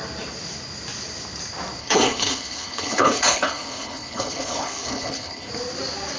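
Crickets chirping steadily in the background, with a sharp knock about one and a half seconds in and a quick pair of clatters a second later as things are handled at a stainless steel gas stove during cleaning.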